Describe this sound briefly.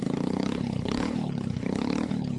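Motorcycle engine running through an aftermarket racing exhaust fitted with a double-blade turbo fan tip, which spins in the exhaust flow.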